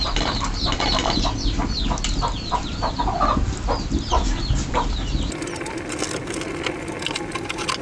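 Chickens clucking, a rapid run of short, quickly falling calls. About five and a half seconds in, the calls cut off abruptly, leaving a quieter background with scattered faint clicks.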